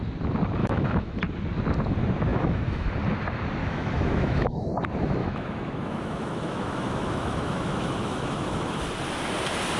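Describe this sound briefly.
Whitewater rapids rushing and splashing around a kayak, with spray and wind buffeting an action camera's microphone.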